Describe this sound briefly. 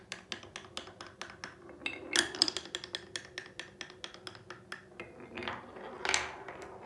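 Glass marble rolling through a wooden block marble run. First comes a steady rolling rumble along a wavy carved track, with sharp knocks a few times as it drops onto the next pieces.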